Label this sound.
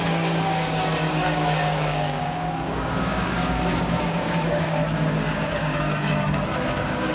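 race car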